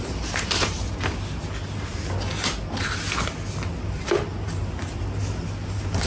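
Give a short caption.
Objects being handled: scattered light clicks, taps and rustles.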